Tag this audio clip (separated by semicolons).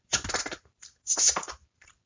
monster; creature; space; weird; gabber; clicking; bug; Insectoid